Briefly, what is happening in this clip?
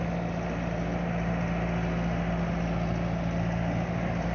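Bobcat S300 skid-steer loader's diesel engine running as the machine drives and maneuvers over gravel.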